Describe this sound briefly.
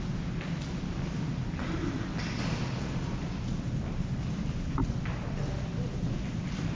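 Footsteps of several people walking on a tiled hallway floor over a steady low rumble.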